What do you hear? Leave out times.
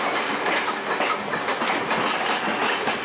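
Wheels of electric multiple-unit suburban trains running over rail joints and points, heard from aboard the moving train. The sound is a loud, continuous clickety-clack and rattle of wheels on track.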